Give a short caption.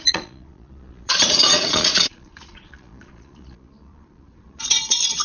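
Kitchen preparation sounds in separate short takes: dry tea leaves spooned into a glass bowl, scissors cutting open a milk carton, and milk poured into a glass bowl, rising in pitch as it fills.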